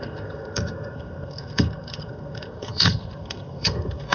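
Sharp plastic clicks and light rattles as the top connector is unclipped and the old spiral cable (clock spring) assembly is worked off a Nissan Titan's steering column: about five clicks, the loudest about three seconds in.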